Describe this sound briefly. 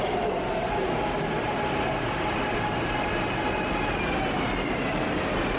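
SEPTA Market-Frankford Line AdTranz M4 subway-elevated train running, with a steady rumble of wheels on rail.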